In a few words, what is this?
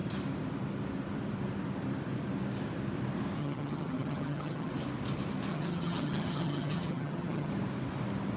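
subway train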